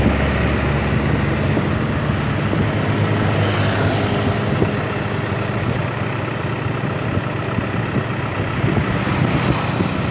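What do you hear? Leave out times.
Road noise from a moving motorcycle riding just ahead of an Isuzu NMR71 diesel dump truck: engines running steadily, with wind and tyre noise.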